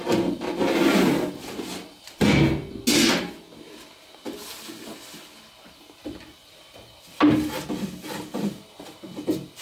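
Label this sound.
rolling pin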